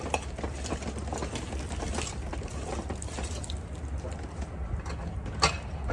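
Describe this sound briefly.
Hand-turned auger post hole digger boring into soil: faint irregular scraping and crunching of the blade in the dirt. There are a couple of sharper knocks.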